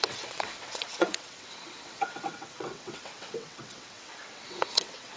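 Scattered light clicks and taps against a glass of water as small hard pieces are handled in it, a few close together early on and two more near the end.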